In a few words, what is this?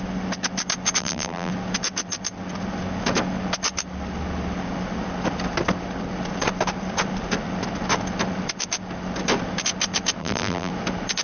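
power tool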